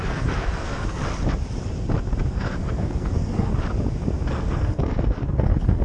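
Wind buffeting the microphone over shallow ocean surf washing in and around the legs of someone wading, the rush of water surging now and then.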